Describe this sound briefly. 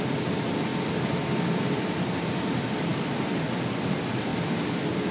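Steady rush of water churning in a motor boat's wake, over the constant drone of its engine, which carries a faint steady hum.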